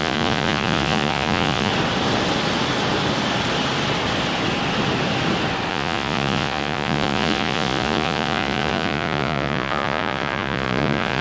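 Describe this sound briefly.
Air rushing over the onboard camera of a Bixler 3 RC foam plane in flight, a loud steady roar of wind, with the thin whine of its electric motor and propeller slowly rising and falling in pitch under it.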